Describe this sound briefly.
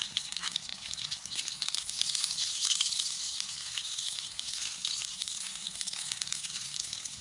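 Steak frying in butter in a cast iron skillet: a steady sizzling hiss dotted with many small pops and crackles.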